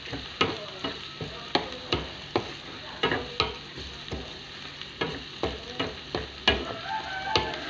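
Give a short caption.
Sliced onions and garlic sautéing in hot oil in a frying pan, sizzling steadily, with irregular sharp clacks of a wooden spatula stirring against the pan.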